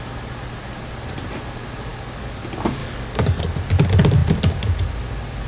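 Typing on a computer keyboard: a quick run of keystrokes starting about halfway through, after a quiet first half.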